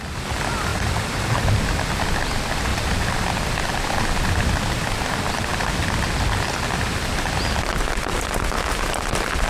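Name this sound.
rain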